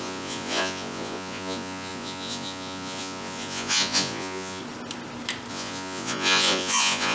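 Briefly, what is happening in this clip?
Plastic wiring-harness connector and wires being handled and tugged by hand.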